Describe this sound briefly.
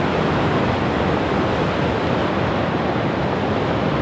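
Rough winter sea breaking over a rocky shore.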